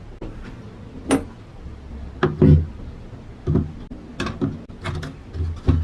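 Small rusty metal toy parts clicking and tapping against the wooden bench and each other as they are picked up by a gloved hand: an uneven series of about ten sharp clicks, the loudest about two and a half seconds in.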